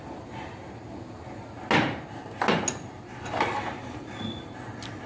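Kitchen counter clatter: a glass jar, a spoon and condiment bottles being handled and set down, with three sharp knocks about two, three and nearly three and a half seconds in, the first the loudest.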